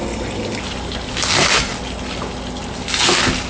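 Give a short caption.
Water boiling in a saucepan on the stove, a steady bubbling hiss.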